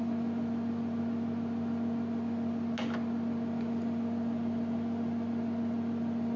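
Steady low electrical hum from a running HP-86B computer and its CRT monitor, with one sharp click about two and a half seconds in.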